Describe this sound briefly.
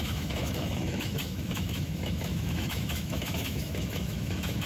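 Passenger train coaches passing close by: steel wheels running on the rail, a dense noise full of sharp knocks.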